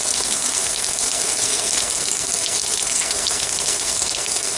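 Steady rain falling on a flat rooftop and splashing into standing water: an even hiss sprinkled with many small drop ticks.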